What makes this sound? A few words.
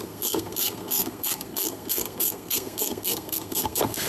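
ratchet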